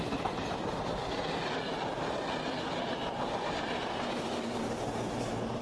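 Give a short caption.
Electric regional passenger train, a rake of coaches led by a cab car, passing along the platform track. Its wheels rumble and rattle on the rails, with some clicks of wheels over rail joints.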